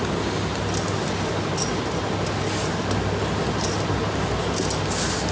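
Bangles on the drawing wrist clinking lightly now and then as the hand moves: about five short clinks over a steady background hum. A pencil scratches briefly on paper near the end.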